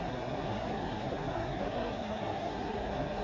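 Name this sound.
spillway water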